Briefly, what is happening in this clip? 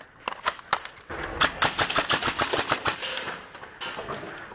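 Airsoft guns firing in rapid strings of sharp cracks.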